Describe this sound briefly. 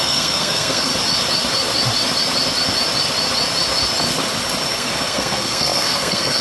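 Forest ambience: a steady high-pitched insect drone over a constant rushing background.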